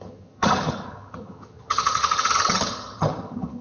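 Air rifle's breech mechanism being opened for loading: a sharp metallic click, then a rapid ratcheting run of clicks lasting about a second, then one more click.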